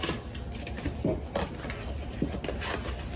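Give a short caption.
Scattered light clicks and rustles of a gift box and its packaging being handled and opened.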